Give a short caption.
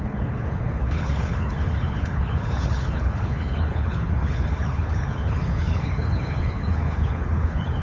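Steady low outdoor background rumble.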